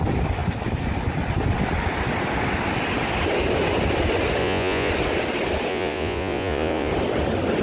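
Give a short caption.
Ocean surf breaking and washing up the beach, with wind buffeting the microphone in uneven gusts.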